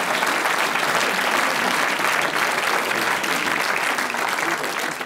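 Audience applause, a steady patter of many hands clapping at low level, fading out near the end.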